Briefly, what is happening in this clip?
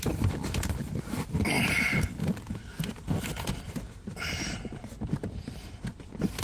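Plastic footwell trim panel being pushed into place by hand under the glove box: scattered light plastic clicks and knocks.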